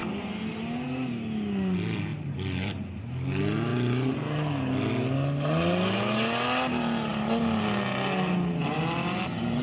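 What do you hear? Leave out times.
Offroad buggy engine revving up and down again and again.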